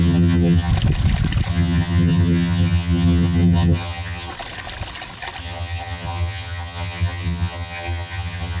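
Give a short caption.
Steady trickle of running water.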